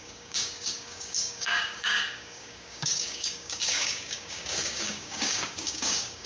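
Kitchen clatter: a metal utensil and plastic cooking-oil bottles being handled and set down on the counter, in sharp knocks and clicks. The two loudest come about one and a half seconds in, then a quicker run of lighter knocks follows.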